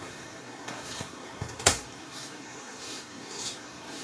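Metal kitchenware clinking: a few light knocks and one sharp clink about two seconds in.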